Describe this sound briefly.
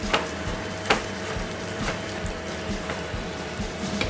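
Kitchen knife cutting cucumber into julienne on a cutting board: sharp, irregular clicks of the blade striking the board, some louder than others. A steady low hum with a thin tone runs underneath.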